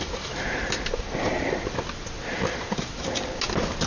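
Trekking pole tips clicking on bare granite every so often as hikers step down a steep rock slab, with a hiker's heavy breathing rising and falling about once a second close to the microphone.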